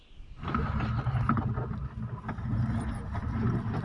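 A vehicle engine running steadily. It comes in suddenly about half a second in, after a faint hiss, and a few sharp clicks sound over it.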